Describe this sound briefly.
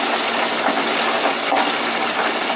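Battered tempura shrimp frying in a countertop electric deep fryer: a steady sizzle of hot oil, with a few knocks of a utensil against the fryer as the pieces are stirred.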